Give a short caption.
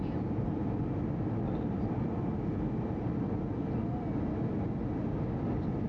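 Airbus A319 cabin on approach, heard from a window seat: a steady roar of jet engines and rushing air with a faint hum.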